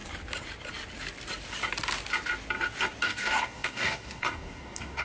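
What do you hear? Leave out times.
Metal blade scraping and clinking against the inside wall of a glazed ceramic bonsai pot as it is worked around the edge to cut the root ball free for repotting.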